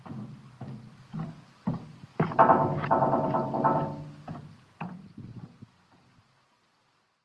Footsteps across the old bridge. Walking Holme
Kirklees, UK, 19 April 2011